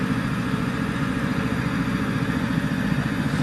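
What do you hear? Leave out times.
A tow truck's engine running steadily.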